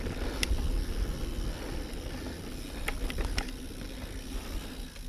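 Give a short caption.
Mountain bike riding over a dirt and gravel trail: tyre roll noise with a steady low rumble, and a few sharp knocks from bumps.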